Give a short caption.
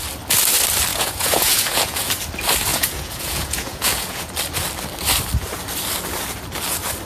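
Footsteps crunching and rustling through dry fallen leaves and twigs on a woodland path, an irregular run of crisp crackles as someone walks.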